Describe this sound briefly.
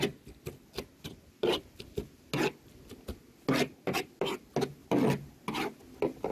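Kitchen knife chopping a pile of diced onion, tomato and sweet pepper on a hard surface. The blade knocks down at an irregular pace, some fifteen strokes, several in quick pairs, with rubbing scrapes as the blade pushes the pile together.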